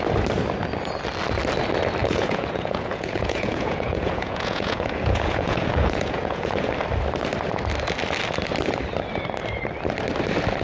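Many fireworks and firecrackers going off all around in quick succession: a dense, unbroken run of bangs, pops and crackles.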